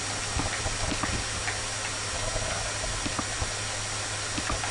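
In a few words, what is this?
computer mouse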